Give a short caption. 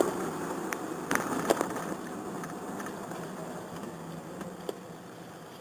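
Engine and tyre noise inside a moving car's cabin, fading steadily as the car slows down.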